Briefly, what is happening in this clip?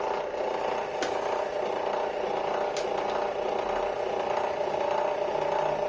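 VEVOR electric wire stripping machine running steadily, its motor and geared feed rollers making a constant whirring hum as a yellow-green earth wire is drawn through and its insulation slit.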